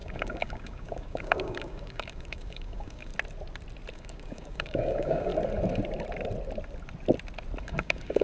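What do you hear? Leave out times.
Underwater water noise heard through a camera held below the surface: muffled gurgling and sloshing, with many scattered small clicks and crackles. There are two or three louder bubbly gurgling spells.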